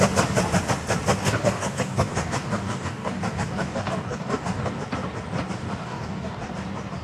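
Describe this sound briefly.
Rebuilt Bulleid West Country class steam locomotive 34027 'Taw Valley' passing with a train of coaches.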